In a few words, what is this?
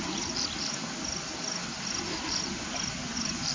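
chirping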